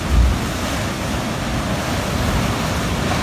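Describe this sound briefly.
Ocean surf surging and foaming through a channel among coastal rocks: a steady rush of churning white water.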